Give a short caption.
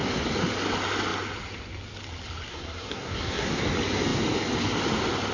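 Small sea waves breaking and washing up a pebble shore.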